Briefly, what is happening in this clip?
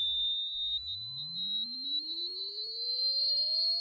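A pure sine-wave test tone sweeping steadily upward in pitch, from about 2,200 Hz to about 4,800 Hz: a single shrill, rising whistle with no other notes.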